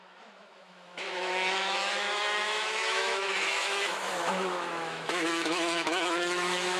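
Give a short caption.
Rally car engine running hard at high revs as the car comes through the stage, pitch wavering up and down as the driver works the throttle.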